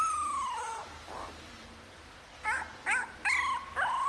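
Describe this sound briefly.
A very young puppy whimpering and yipping: two drawn-out whines with a rise and fall, between runs of short high yelps.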